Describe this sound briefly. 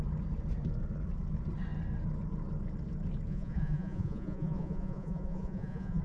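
Small outboard motor on the boat idling steadily with an even low rumble, and a few light clicks from handling fishing gear.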